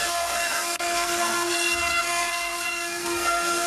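Makita trim router on a Shapeoko CNC, fitted with a 1/8-inch end mill, running with a steady whine and a hiss as it cuts the profile of a pine plaque.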